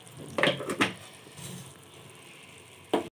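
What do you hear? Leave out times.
Kitchen utensil knocks: a wooden spatula and a pan tapping and clanking on a gas stove.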